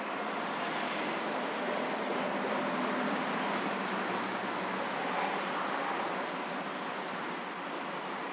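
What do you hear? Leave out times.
Steady city street and traffic noise.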